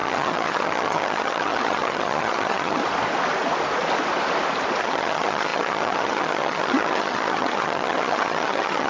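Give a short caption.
Shallow river water rushing steadily over a stony riffle.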